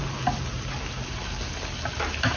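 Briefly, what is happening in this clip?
Beef rolls wrapped around enoki mushrooms sizzling on a tabletop grill plate, with scattered sharp clicks of chopsticks turning and lifting pieces on the plate.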